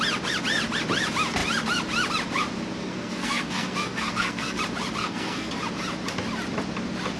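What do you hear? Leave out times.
Foam applicator, wet with thinly diluted tire dressing, squeaking against a tire's rubber sidewall as it is rubbed back and forth.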